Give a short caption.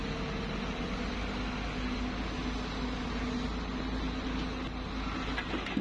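Cat 320B hydraulic excavator's diesel engine running steadily under load as it digs and swings, with a few sharp knocks of rock or bucket.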